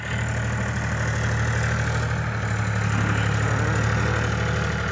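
The diesel engine of a JCB 3DX backhoe loader running steadily while it works the backhoe, a continuous low hum.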